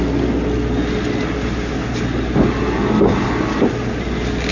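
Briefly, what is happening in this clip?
Steady low engine hum from moored purse-seine fishing boats.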